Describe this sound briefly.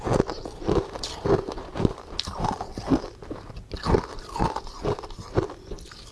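Ice cubes being bitten and crunched between the teeth.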